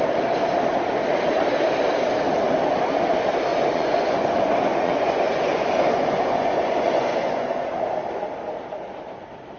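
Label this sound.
steam train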